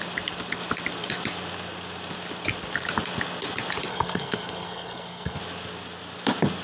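Typing on a computer keyboard in two quick runs of keystrokes, then two louder clicks about six seconds in.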